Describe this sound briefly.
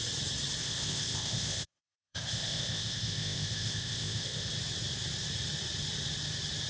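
Steady chorus of insects buzzing in several high-pitched bands, with a low rumble beneath.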